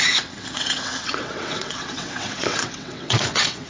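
Soft handling noise from a Victorian wooden sea-fishing reel being put back together by hand: its wooden spool seated on the steel pin and the retaining nut turned on. There are a few light clicks and knocks, the sharpest two a little over three seconds in.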